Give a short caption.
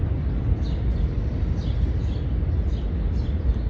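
Outdoor street ambience: a steady low rumble of traffic.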